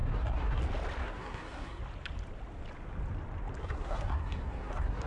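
Wind rumbling on the microphone over a steady wash of sea noise, loudest in the first second and then easing, with a few faint clicks.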